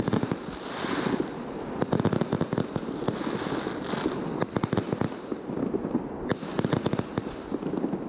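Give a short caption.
Aerial firework shells bursting overhead in a dense, continuous barrage: sharp bangs and crackling one on top of another with no break.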